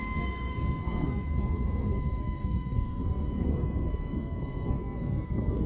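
Electric FPV model plane's motor running at high power, a steady high whine over heavy rumbling wind noise.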